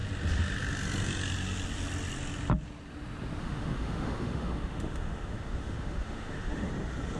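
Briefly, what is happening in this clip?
Wind rushing over the microphone of a camera riding along on a moving bicycle.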